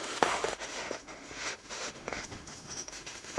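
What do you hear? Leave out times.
Vinyl LP surface noise as the stylus plays the lead-in groove: scattered clicks.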